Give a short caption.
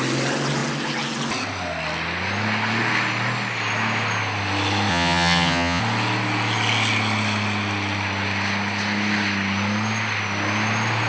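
Diesel engine of a MAN race truck revving hard while its rear tyres spin and squeal in a smoky burnout and donuts.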